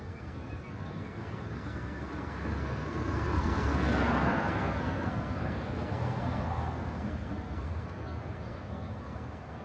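A motor vehicle passing by on the road, growing louder to a peak about four seconds in and then fading away.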